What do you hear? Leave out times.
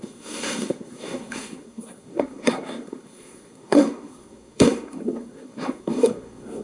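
Small plastic toy monster figures handled and knocked against each other and on a tabletop: a long string of irregular sharp clacks and taps with rubbing between.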